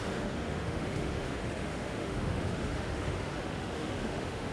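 Sea waves breaking and washing over a rock ledge: a continuous rushing wash of surf, its hiss briefly brighter right at the start.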